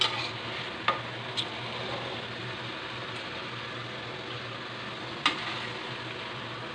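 Sliced pork offal and ginger sizzling in plenty of oil in a wok, stirred with a metal spatula, with a few sharp clacks of the spatula against the wok.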